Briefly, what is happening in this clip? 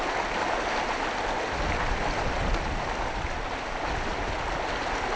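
Steady rush of fast-flowing water from a mountain lake's outlet current.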